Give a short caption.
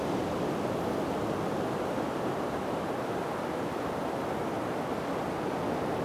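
Ocean surf breaking and washing up a sandy beach: a steady rush of waves.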